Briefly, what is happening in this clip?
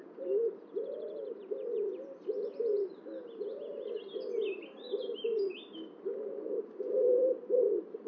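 Common wood pigeon cooing over and over in low, soft phrases, with smaller birds chirping high above it in the background.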